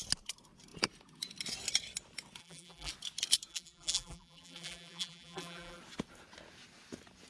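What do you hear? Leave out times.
Steel carabiners on a climbing harness lanyard clinking against each other and against the metal anchor rings and fixed rope, in many irregular sharp clicks.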